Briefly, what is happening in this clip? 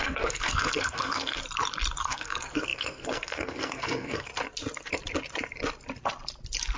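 Close-miked wet chewing and slurping of wide glass noodles in a thick spicy sauce, with many small sticky mouth clicks and smacks.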